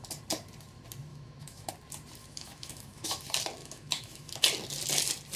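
Plastic wrap being cut and pulled off a small cardboard blind box: crinkling with many small crackles, busier and louder in the last second or so.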